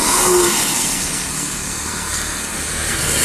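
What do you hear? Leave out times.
Road traffic on a wet road.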